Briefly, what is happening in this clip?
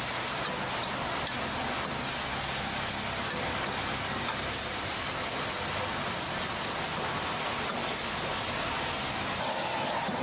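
Food sizzling steadily as it is stir-fried in a hot wok over a gas burner.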